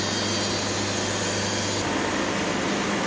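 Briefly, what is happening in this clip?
Machinery running steadily with a low hum, the sound shifting abruptly several times.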